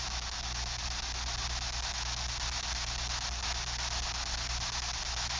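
Steady low electrical hum under an even hiss, unchanging throughout.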